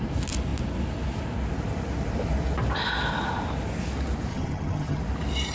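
A metal spoon clicking and scraping against a coated camping griddle: a couple of sharp clicks early, a short scrape in the middle and a ringing clink near the end, over a low steady rumble.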